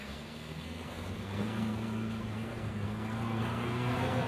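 Pickup truck's engine pulling steadily under load as it drives through deep mud, a low drone that grows gradually louder as the truck approaches.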